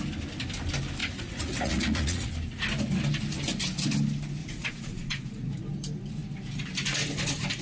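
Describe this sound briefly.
Domestic pigeons cooing in a loft, low coos repeating throughout, with many short scratchy clicks and rustles among them.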